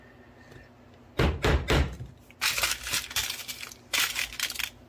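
A small tack hammer tapping a brad into a wooden 2x4: three quick, sharp strikes about one and a half seconds in. Then fingers rummage through a clear plastic box of small nails, a rattling clatter in two short spells.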